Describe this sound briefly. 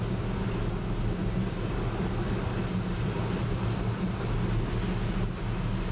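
Steady road noise inside a car's cabin as it cruises at highway speed: a constant low hum under an even hiss.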